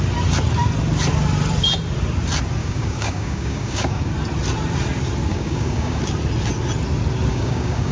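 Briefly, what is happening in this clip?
A large knife chopping into green coconut husks, a string of sharp hits over steady street traffic.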